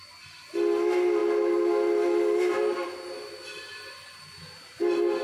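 Steam whistle of locomotive #1702 blowing for a road crossing: one long blast of about two seconds, then a short blast near the end.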